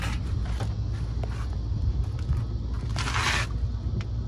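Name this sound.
scrape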